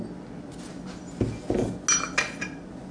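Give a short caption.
Eggs and small glass bowls being set down on a silicone-matted kitchen counter: scattered light knocks and a few sharp glass clinks.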